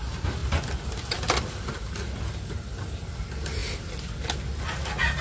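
A few light clicks and scrapes from pliers twisting stranded copper wire splices in a plastic junction box. Chickens call faintly in the background near the end.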